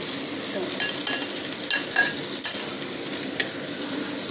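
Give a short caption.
Whole capelin shallow-frying in oil in a cast-iron pan, a steady sizzle throughout.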